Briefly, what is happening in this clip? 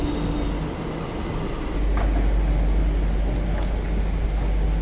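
Delhi Metro train running through an underground station: a steady rumble of wheels and traction motors, with a faint high wheel squeal.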